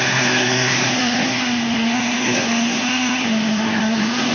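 Competition pulling tractor's diesel engine running flat out under full load as it drags the weight sled down the track, a loud steady engine note that sags slightly in the middle and falls away right at the end.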